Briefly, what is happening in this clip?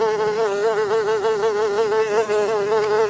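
Housefly buzzing in a continuous drone, its pitch wavering quickly up and down.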